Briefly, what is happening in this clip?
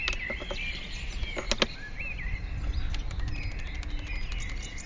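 Small birds chirping and calling continually, with scattered clicks and knocks from hands handling a large plastic water bottle.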